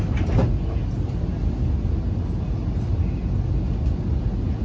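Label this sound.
subway train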